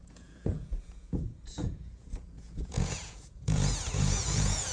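A few knocks and clicks of wood and tool being handled, then a power drill boring into a wooden roof batten: a short burst about three seconds in, then a longer run of about a second and a half near the end, its motor pitch wavering under load.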